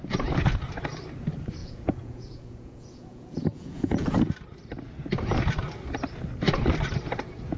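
Recoil pull-starter of a new Tohatsu 6 hp outboard yanked several times, each pull a short rasping whir of cord and flywheel, on its first startup. The engine does not catch between pulls.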